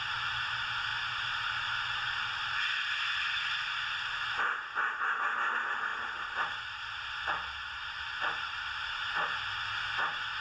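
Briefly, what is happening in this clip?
Steam-locomotive sound from a LokSound DCC decoder played through the small speaker of a Hornby OO-gauge Duchess model: a steady hiss of steam.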